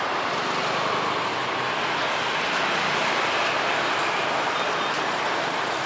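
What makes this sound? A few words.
traffic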